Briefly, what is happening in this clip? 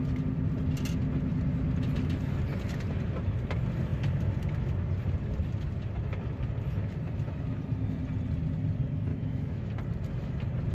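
A truck's diesel engine running with road noise while driving slowly.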